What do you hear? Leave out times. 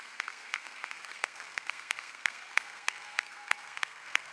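Large audience applauding.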